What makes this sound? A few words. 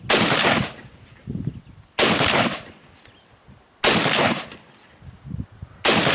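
rifle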